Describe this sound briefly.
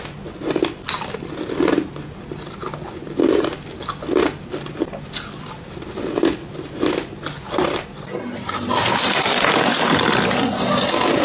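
Ice being bitten and crunched between the teeth close to the microphone.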